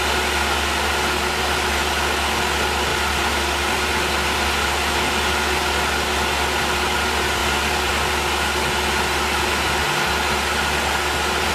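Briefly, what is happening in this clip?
CNC mill running steadily, its spindle turning a 1 mm ball end mill on a light finishing pass in brass: an even low hum with a faint high whine and hiss.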